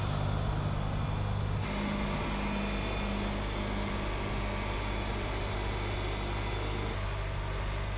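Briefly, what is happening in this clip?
Tractor engine running steadily.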